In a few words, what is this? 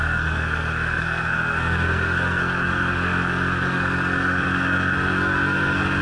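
snowmobile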